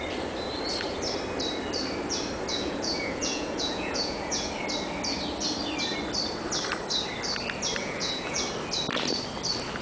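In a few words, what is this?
bird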